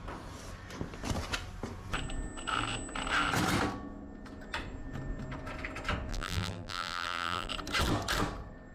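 Sharp metal knocks and clanks from a rack-mount LiFePO4 battery module being seated and bolted into a steel server-rack battery cabinet. A few separate strikes are spread through, and the loudest two come close together near the end.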